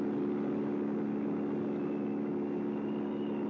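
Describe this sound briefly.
Steady jet-engine drone of an RF-4B Phantom II on approach to a carrier deck.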